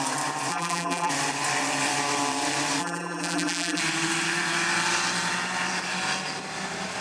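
Engines of several small hatchback hot rod race cars running hard together, their overlapping notes rising and falling as the pack laps the dirt track.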